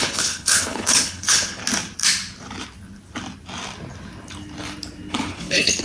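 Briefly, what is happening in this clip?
Crisp pani puri shells being bitten and chewed close to the microphone.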